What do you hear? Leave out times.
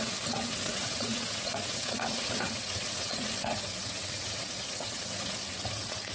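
Onions and garlic sizzling in hot oil in a pot: a steady frying hiss, with scattered clicks and scrapes of a slotted metal spatula stirring against the pot.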